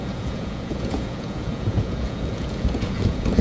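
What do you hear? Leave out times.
A litter of dachshund puppies rough-housing.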